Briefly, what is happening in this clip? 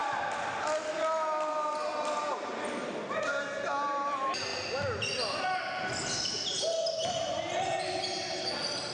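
Live game sound of indoor basketball: a ball bouncing on a hardwood gym floor as players dribble, with players' voices calling out.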